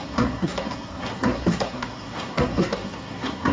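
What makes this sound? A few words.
clutch linkage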